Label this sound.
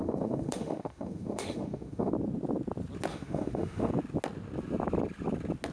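foam sword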